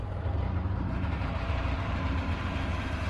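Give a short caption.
Polaris 488 fan-cooled two-stroke twin of a 1992 Indy Trail Deluxe snowmobile idling steadily at about 1800 rpm, just started after being flooded.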